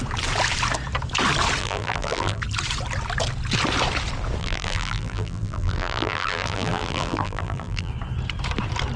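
A hooked striped bass thrashing and splashing at the water's surface beside a kayak, in irregular bursts, with a few sharper knocks later as the fish is brought to the boat, over a steady low rumble.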